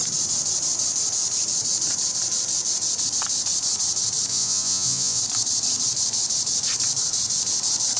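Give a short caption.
Green annual cicada (Tibicen linnei) singing.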